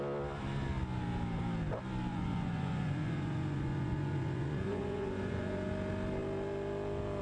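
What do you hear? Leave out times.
Sport motorcycle engine at full track pace, heard from the bike itself. The engine note climbs steadily and drops each time a gear is changed.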